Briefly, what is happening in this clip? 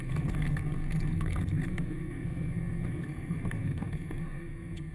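Toyota Hilux 4WD engine running steadily, heard from inside the cab, with frequent knocks and bangs as the vehicle jolts along a rough bush track.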